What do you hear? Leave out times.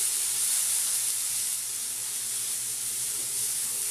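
Onion, green pepper and tomato sizzling on a hot griddle plate, a loud steady hiss of steam with vinegar freshly splashed onto the hot surface.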